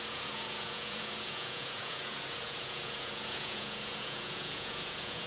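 Steady, even hiss with no distinct sounds standing out: the recording's background noise floor.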